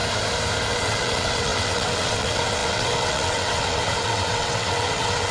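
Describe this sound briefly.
Case IH Axial-Flow combine harvesting wheat: the engine and threshing machinery give a steady, loud drone with a deep rumble under a cluster of steady hums.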